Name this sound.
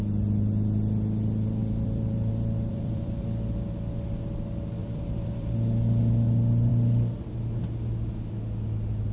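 car engine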